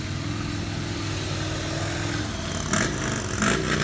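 Motorcycle engines running as a line of touring bikes pulls away, a steady engine note throughout, with a few short clatters about two and a half to three and a half seconds in.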